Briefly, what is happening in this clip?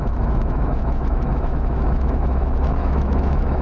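A car being driven: steady engine and road noise with a heavy low rumble that swells a few times.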